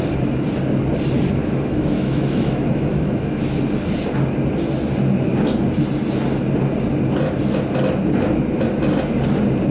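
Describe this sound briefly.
Passenger train carriage running at speed, heard from inside.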